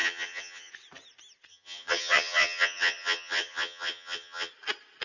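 High-pitched laughter, a rapid run of giggles: one short bout at the start, then a longer bout from about two seconds in.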